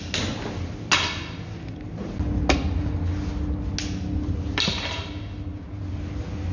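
Metal bread hooks knocking and scraping against the rim and clay wall of a tandoor oven as lavash is worked in and out, about half a dozen knocks with the sharpest one about two and a half seconds in. A steady low rumble runs underneath.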